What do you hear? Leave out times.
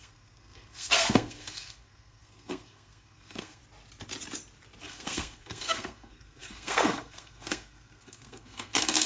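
Packing tape being cut and ripped off a polystyrene foam shipping box in a series of short tearing and rustling bursts, with quiet gaps between.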